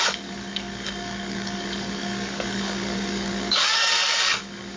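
Cordless drill-driver spinning a screwdriver bit in two short bursts, one at the start and one about three and a half seconds in, backing screws out of a small circuit board.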